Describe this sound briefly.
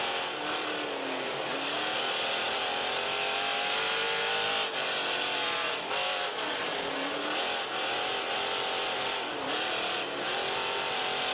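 The small-block V8 of a 358 dirt modified, heard from inside the cockpit at racing speed, revving up along the straights and easing off into the corners.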